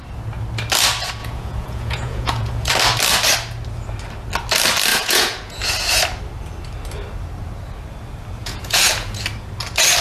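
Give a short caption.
Porter-Cable cordless drill backing out the valve cover bolts in about twenty short bursts of spinning.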